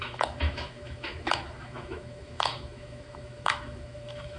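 Fingers poking pink glitter slime, making about five sharp pops and clicks at uneven intervals, the last two the loudest.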